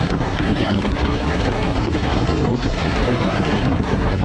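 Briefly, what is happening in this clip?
Heavy wind buffeting the microphone of a camera on a moving motorbike: a loud, steady low rumble of wind noise.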